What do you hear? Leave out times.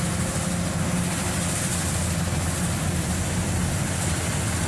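Kubota DC-105X rice combine harvester running steadily while it cuts and threshes: a loud, even engine drone with a broad rush of machinery noise over it.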